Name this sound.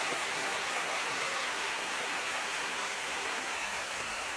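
running water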